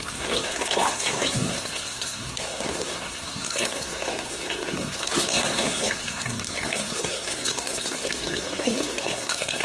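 Thin stream of water running from a bathroom sink tap into the basin, splashing unevenly with many small ticks as a cat drinks from and paws at the stream.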